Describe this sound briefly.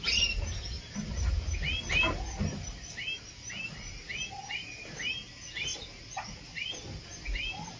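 Caged European goldfinch and canary calling: many short, rising chirps in loose clusters.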